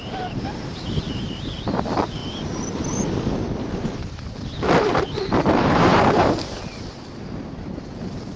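Wind buffeting a body-worn action camera's microphone during a fast ski descent, with skis hissing over soft snow. A louder rush of noise comes between about five and seven seconds in, as the skier leans into a turn.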